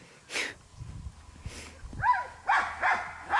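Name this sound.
dog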